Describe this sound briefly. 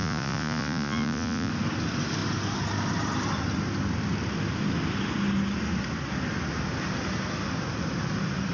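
Road roller's diesel engine running, mixed with the steady rumble of passing street traffic.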